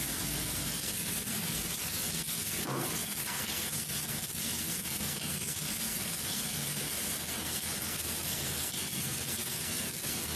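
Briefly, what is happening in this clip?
Salmon steak sizzling in hot oil in a cast-iron skillet: a steady frying hiss that slowly dies down.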